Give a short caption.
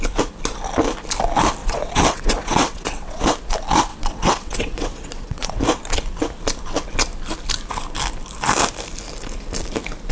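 A person biting and chewing pieces of a large crisp baked biscuit: a dense run of crunches and chewing, with a few louder bites.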